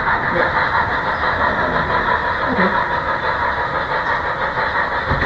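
HO scale model freight cars rolling steadily along the track, a continuous even rolling noise from the small wheels on the rails.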